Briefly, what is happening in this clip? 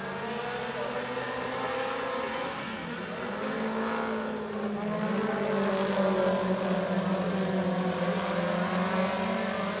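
Four-cylinder Super Stock race cars' engines running hard around a dirt oval, several engine notes overlapping and rising and falling in pitch as the cars accelerate and lift through the turns.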